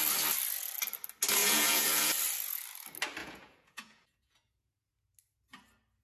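Cordless electric ratchet with an 8 mm socket whirring in two bursts as it spins out the bolts of the mower deck's belt cover: a short run at the start and a longer one about one and a half seconds in that tails off. A faint knock follows about four seconds in.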